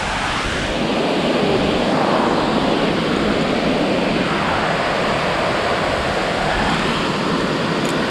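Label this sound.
wind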